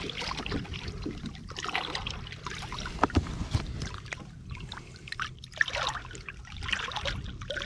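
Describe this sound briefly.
Water sloshing and splashing against a plastic kayak as a redfish is held in the water by a lip gripper before release, with a few short knocks. A steady low wind rumble sits on the microphone underneath.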